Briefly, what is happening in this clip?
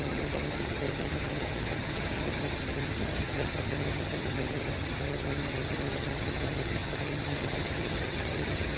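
Scania P94 tipper truck's nine-litre diesel engine idling.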